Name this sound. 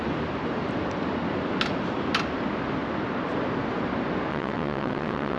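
traffic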